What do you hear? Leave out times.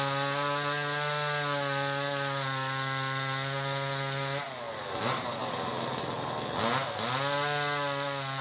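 Newest 258 two-stroke chainsaw on a new Husqvarna chain cutting old teak. The engine runs at high revs under load, its pitch sagging and recovering several times as the chain bites into the wood.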